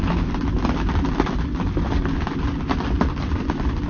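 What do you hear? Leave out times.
Tent fabric flapping and cracking hard in strong gusting wind, over a low rumble of wind on the microphone.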